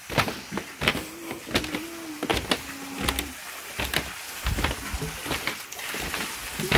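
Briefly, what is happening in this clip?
Footsteps on a walkway of split-bamboo slats, the loose slats clicking and knocking irregularly underfoot.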